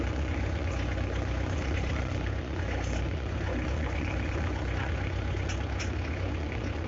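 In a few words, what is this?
backhoe engine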